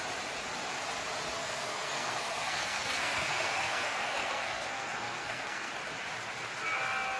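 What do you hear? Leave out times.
O scale model trains running on the layout's track.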